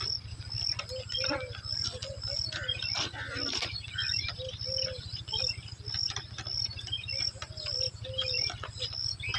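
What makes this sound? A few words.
ambient chirps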